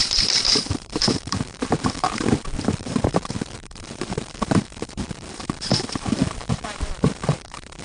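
Footsteps and knocking of carried gear on a person moving on foot, heard close up: irregular clicks and thuds, with a quick cluster of clicks at the start.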